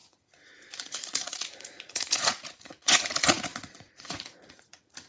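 A foil card-pack wrapper crinkling and tearing as it is pulled open by hand, in uneven rustles from about a second in until a little past four seconds.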